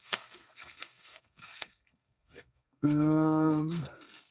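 Bubble wrap crinkling and crackling as it is pulled off a knife by hand, then about three seconds in a steady, pitched hum lasting about a second, the loudest sound, dipping slightly in pitch as it stops.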